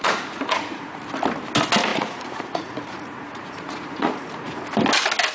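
Training weapons striking shields in a gladiator sparring bout: a spear and a sword hitting a tall scutum and a small round shield. There is a series of sharp knocks, then a quick flurry of hits near the end.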